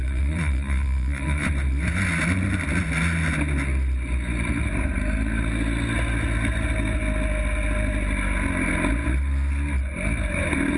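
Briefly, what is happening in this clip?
49cc Suzuki minicross's small two-stroke engine running under load over rough ground, revving up and dropping back again and again as the throttle opens and closes.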